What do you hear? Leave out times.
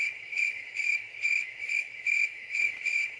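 Cricket chirping.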